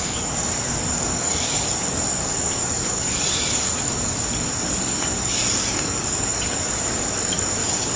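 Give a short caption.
Evening insect chorus of crickets: a steady high-pitched trill.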